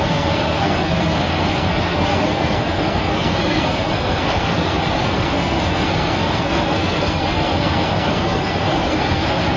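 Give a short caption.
Train running at speed across a steel truss bridge, heard from on board: a steady, loud rolling rumble of wheels on rail.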